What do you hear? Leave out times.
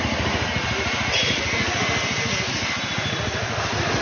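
Street traffic: vehicle engines running steadily with a low rumble.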